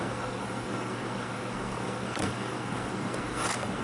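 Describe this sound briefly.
Handling noises from a small perfboard circuit and its plastic-sheathed cables: a few light rustles and knocks.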